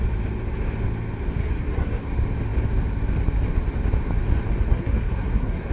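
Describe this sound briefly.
Jet boat's three Cummins marine diesels driving Hamilton water jets, running steadily under way, with rushing water and wind buffeting the microphone.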